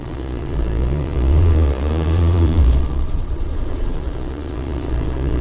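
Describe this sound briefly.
Car engine running with tyre noise on a wet road, heard from inside the cabin as the car pulls away and drives along.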